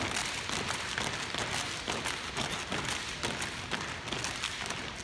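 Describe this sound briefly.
Step team stomping and clapping in unison.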